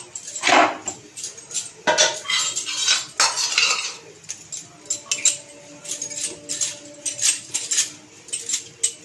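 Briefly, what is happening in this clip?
Metal spatula and utensils clinking, knocking and scraping against a tawa griddle and dishes in irregular bursts while a stuffed paratha is laid on and turned.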